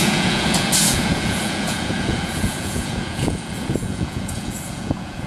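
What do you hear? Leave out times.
Loaded timber freight train, flat wagons stacked with logs, rolling past on steel wheels: a steady loud rumble and clatter with a high ringing squeal from the wheels.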